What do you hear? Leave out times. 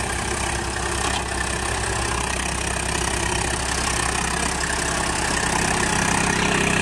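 Diesel engines of farm tractors and a backhoe loader running steadily at low revs, a continuous low pulsing drone.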